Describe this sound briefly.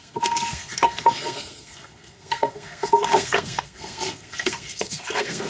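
Irregular clicks, knocks and scrapes of a hand tool and gloved hands working against metal and plastic parts in a car's engine bay, with a few sharp metallic clinks that ring briefly.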